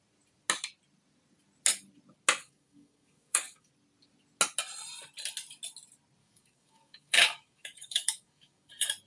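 Metal spoon clinking against ceramic bowls and plates during a meal: sharp single clinks a second or so apart, with a longer scraping clatter about four to six seconds in.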